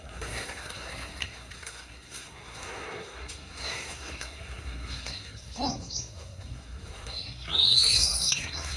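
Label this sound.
bird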